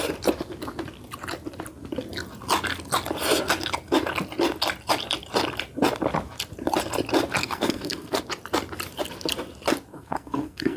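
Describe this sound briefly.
Close-miked eating sounds: a man chewing and biting mouthfuls of rice and egg curry eaten by hand, wet smacking and clicking of the mouth in an irregular run.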